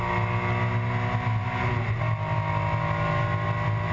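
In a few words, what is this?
race car engine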